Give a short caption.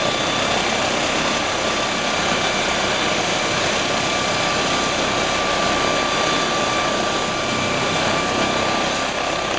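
MD902 Explorer NOTAR helicopter running on the ground before lift-off: its twin turbine engines give a steady whine over the continuous rush of the turning main rotor.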